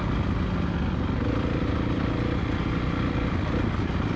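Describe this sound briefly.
Motocross dirt bike engines running loud and steady, revving up again and again as the bikes accelerate.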